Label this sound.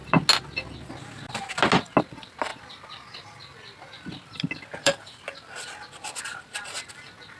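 hand saw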